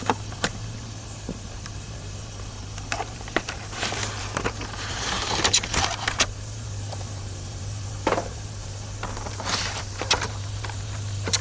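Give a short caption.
A cardboard toy box and its plastic packaging tray being opened and handled.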